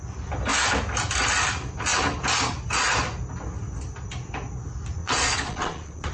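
Hand ratchet wrench clicking through short strokes on a front bar bolt, a run of quick ratcheting bursts in the first half and two more near the end, as a stock bolt is backed out.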